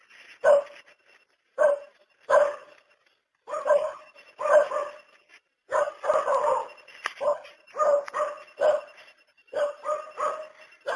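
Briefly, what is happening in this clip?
Dog barking over and over, in single barks and quick runs of two to four with short pauses between.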